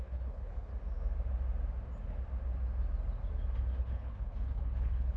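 2M62U twin-section diesel locomotive, with its two-stroke V12 diesels, hauling a loaded hopper train: a steady deep engine rumble mixed with the noise of the wheels and wagons.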